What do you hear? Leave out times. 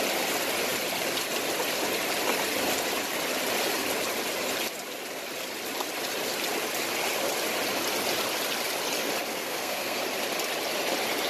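Heavy rain pouring steadily, a dense even hiss.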